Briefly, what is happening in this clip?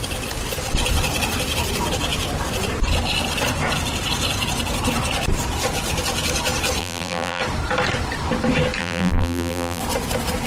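Bristles of a flat paintbrush scrubbing over a circuit board's push switches and solder side: a continual dry scratching and brushing to clean the board. Four sharp knocks stand out, spread through the scrubbing.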